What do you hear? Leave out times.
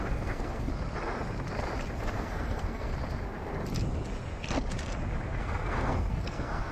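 Mountain bike descending a dirt trail, heard from a camera on the rider: steady wind rush on the microphone, with constant rattles and knocks from the bike over the bumps and tyres on loose dirt.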